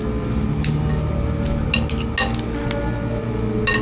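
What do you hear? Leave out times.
A metal spoon stirring chickpea and potato chaat in a glass bowl, clinking against the glass at irregular intervals, over a faint steady low hum.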